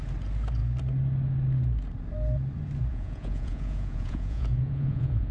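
Supercharged 6.2-litre V8 of a 2020 Dodge Charger Daytona Hellcat running, a deep low rumble heard from inside the cabin, its note swelling three times.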